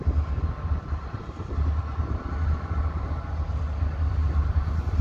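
Wind buffeting the microphone in uneven gusts, with a diesel locomotive's engine faintly running in the distance underneath.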